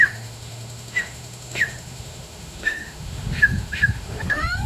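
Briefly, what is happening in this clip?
Birds chirping.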